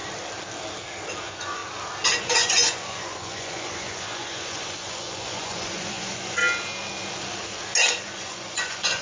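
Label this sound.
stirring pan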